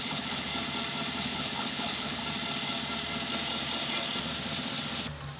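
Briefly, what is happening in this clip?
Inverter-driven belt grinder running steadily.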